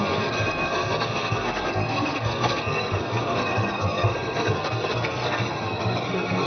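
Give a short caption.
Machinery running steadily: a motor-driven sound with a fast, even low pulsing over a steady hiss.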